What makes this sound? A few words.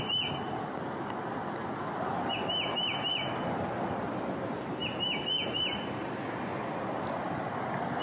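songbird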